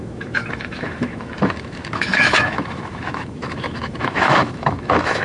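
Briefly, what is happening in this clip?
Metal hand tools clinking, rattling and scraping in irregular bursts, with several sharper clinks spread through.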